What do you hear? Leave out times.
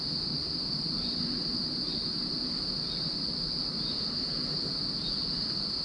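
A steady, high-pitched drone of insects singing in summer woods.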